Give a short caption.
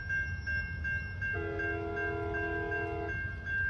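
NJ Transit train's multi-chime locomotive horn sounding long, long, short, long, the standard grade-crossing signal, over the low rumble of the train.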